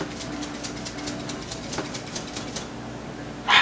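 Scissors snipping rapidly: a quick run of light clicks, about six a second, that stops a little before the end. It is followed by a short, louder rustling hiss.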